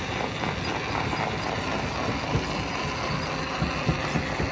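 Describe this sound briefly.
Rock crusher and its engine running steadily.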